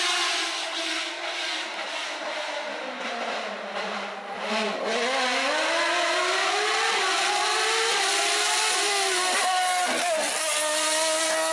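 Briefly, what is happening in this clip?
Single-seater race car engine at high revs.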